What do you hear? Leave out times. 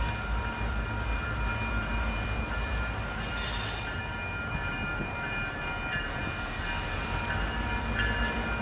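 Two EMD GP38-2 diesel locomotives with 16-cylinder EMD 645 engines, running as they roll slowly through a grade crossing, under the steady ringing of the crossing's warning bell.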